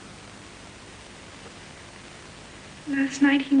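Steady, faint hiss of background noise with nothing else in it; a voice begins speaking about three seconds in.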